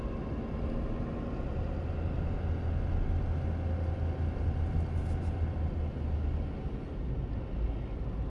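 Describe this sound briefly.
Pickup truck engine and road noise heard from inside the cab while driving slowly, with a steady low engine hum that grows stronger in two stretches as the truck pulls ahead.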